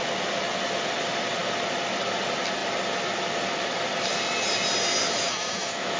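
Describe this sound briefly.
Small screws being driven into a tablet's internal frame with a precision screwdriver.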